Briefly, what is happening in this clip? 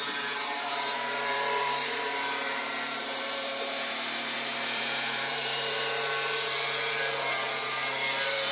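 Handheld angle grinder with a cutting disc running steadily as it trims the edge of a steel vehicle body panel.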